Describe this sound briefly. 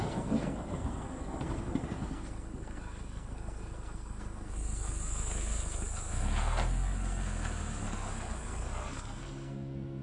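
Motorboat's outboard motor running with wind buffeting the microphone and water noise.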